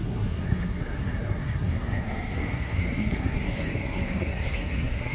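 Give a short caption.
Electric passenger train running on the track.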